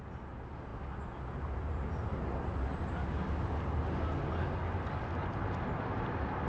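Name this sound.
traffic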